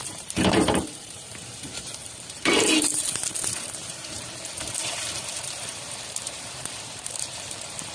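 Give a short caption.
Cauliflower-stuffed paratha frying in oil in a hot pan, a steady sizzle.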